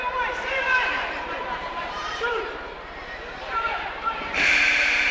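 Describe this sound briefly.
Indoor arena crowd noise with scattered voices.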